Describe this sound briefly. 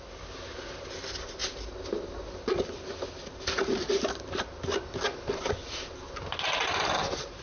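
Plastic screw cap on a quart motor-oil bottle being handled and twisted open: scattered clicks and taps.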